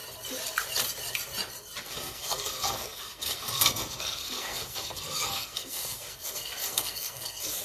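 Wire whisk stirring a thick white sauce of butter-flour roux and chicken stock in a stainless steel saucepan: soft, faint scraping against the pan, with a light click now and then.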